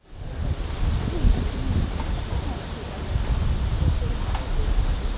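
Insects droning steadily on a high pitch, over gusty wind rumbling on the microphone.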